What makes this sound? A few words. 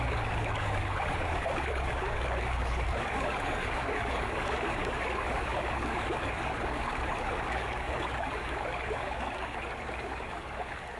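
stream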